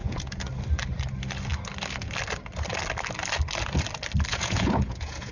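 Foil wrapper of a football card pack crinkling as it is handled and opened: a dense run of crackles that builds about two seconds in and stops about a second before the end.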